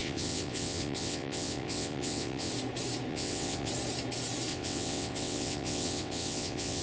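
Aerosol spray-paint can hissing steadily as black paint is sprayed onto an engine block.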